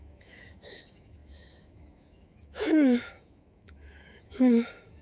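A man out of breath from a steep hill climb, breathing hard in short puffs, then letting out a loud sigh that falls in pitch about two and a half seconds in and a shorter voiced exhale near the end.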